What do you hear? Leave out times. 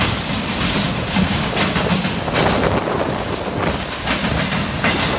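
Northbound Norfolk Southern auto rack freight train rolling past close by, its steel wheels clattering steadily over the rail joints and the diamond crossing over a low rumble.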